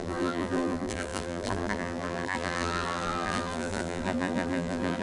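Marker drawing on paper: faint scratching strokes of the tip across the sheet, with a few small taps.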